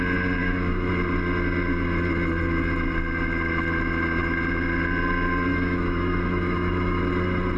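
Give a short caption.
Yamaha DT50M's small two-stroke single-cylinder engine running steadily under way, heard from the bike itself.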